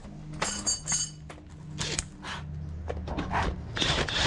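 Sharp metallic clicks and clinks of a hand spanner working the top mounting nut of a shock absorber as it is tightened. A low steady hum runs underneath, and near the end comes a short burst of louder, hissing noise.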